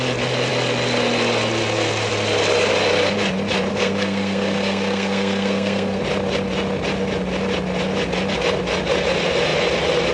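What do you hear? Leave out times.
Race car engine heard from inside the car, running steadily with its note slowly falling.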